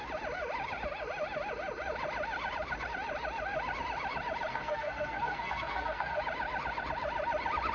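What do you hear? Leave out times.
Electric motor and gearbox of an Axial SCX10 1/10 scale RC crawler whining as it drives up a rocky trail, heard from a camera mounted on the car.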